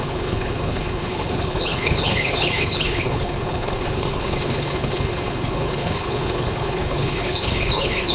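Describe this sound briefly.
Small boat outboard motor running steadily.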